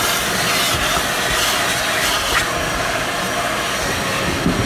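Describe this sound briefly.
Vacuum cleaner running steadily, its hose nozzle being worked over a car's floor and seat, sucking up dirt.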